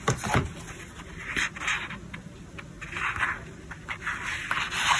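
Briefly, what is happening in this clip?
Paper sticker sheets being handled: rustling and scraping.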